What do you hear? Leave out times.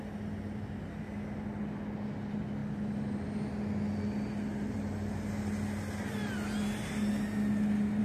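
FuriBee Q95 FPV racing quadcopter in flight, its brushless motors running over a steady low hum, with faint whines sliding up and down in pitch as the throttle changes.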